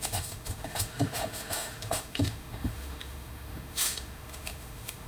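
Paper being handled and pressed flat on a cutting mat: light rustles, scrapes and taps, with one sharper click about four seconds in.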